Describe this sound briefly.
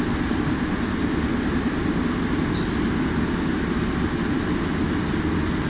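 A passenger train running along the track, heard from inside the carriage.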